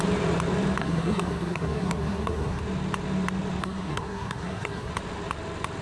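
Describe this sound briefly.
Hand hammer beating red-hot steel on an anvil as a razor blade is forged.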